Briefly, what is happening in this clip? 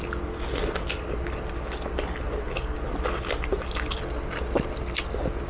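Close-up chewing of boiled banana blossom and fried rice, with scattered small mouth clicks and smacks. A faint steady high-pitched whine sits underneath.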